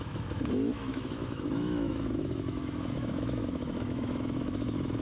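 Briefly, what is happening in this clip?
KTM enduro dirt bike engine running at low speed, its revs rising and falling as the throttle is worked over rough, wet ground.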